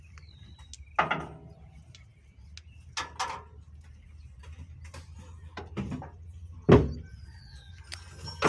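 Irregular metal knocks and clanks from hydraulic hoses and their couplings being handled and fitted between a disc plough and a tractor, the loudest about six and a half seconds in, with a longer scraping noise near the end.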